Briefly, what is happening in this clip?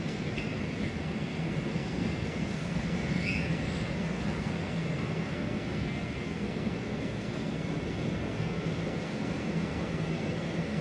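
Freight train of covered box wagons passing close by: a steady, loud rumble of steel wheels on the rails.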